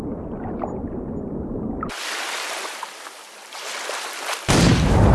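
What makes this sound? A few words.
underwater water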